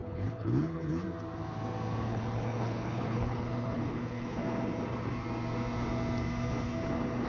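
Yamaha TZR125's two-stroke single-cylinder engine revving up in two quick rising sweeps about a second in as the bike pulls away, then running steadily under way, with the hiss of tyres on the wet road and wind.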